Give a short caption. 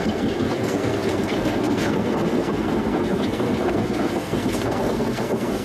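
Log flume boat being hauled up the lift ramp by its conveyor, a continuous loud mechanical rattle and clatter.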